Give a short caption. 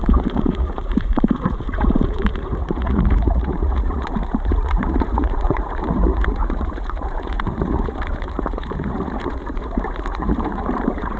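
Muffled underwater noise picked up by a camera in a waterproof housing: low, uneven sloshing and rumbling of moving water, with faint scattered clicks.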